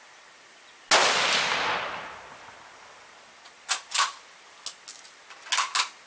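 A single rifle shot from a scoped, bipod-mounted rifle, with its report echoing and dying away over about a second and a half. A few seconds later come several short, sharp clicks and clacks.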